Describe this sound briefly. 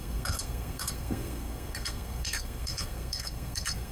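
Small metal magnet clicking and snapping against a metal piece again and again while being re-magnetized.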